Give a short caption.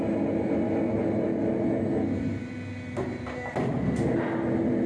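Roll forming machine running a steel channel profile.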